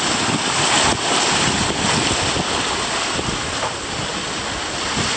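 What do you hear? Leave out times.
Steady wind buffeting the microphone over the rushing wash of the sea past a sailing catamaran under way.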